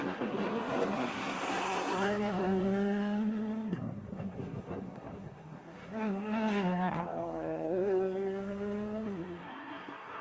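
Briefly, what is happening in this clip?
Rally cars driven hard past the spectators, one after another: engines revving up and dropping back through gear changes and lifts.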